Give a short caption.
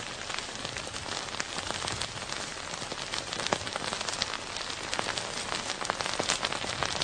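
Steady hiss with a dense, irregular patter of small crackles and pops.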